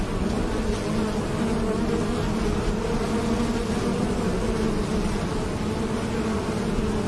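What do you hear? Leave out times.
Honeybees buzzing at a hive entrance as many fly in and out. The combined wingbeats make a steady, dense hum.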